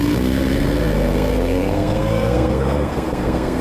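Suzuki Max 100 two-stroke single-cylinder motorcycle engine running under way on a gravel track: the revs climb for the first half second, hold, then dip briefly about three seconds in before picking up again.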